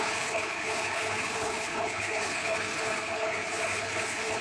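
Small electric drum mixer running steadily, its motor and gear drive humming while groundnut seed tumbles and rattles in the turning drum as it is coated with Vitavax seed-treatment powder.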